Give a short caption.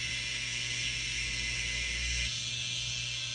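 A Babyliss Skeleton FX hair trimmer.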